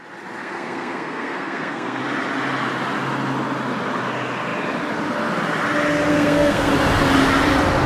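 Steady motorway traffic noise from a stream of passing cars and lorries, fading in from silence at the start and slowly growing louder, with a few faint steady hums running through it.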